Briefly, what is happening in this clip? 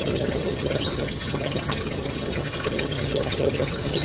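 Steady rushing water, the sound of a waterfall.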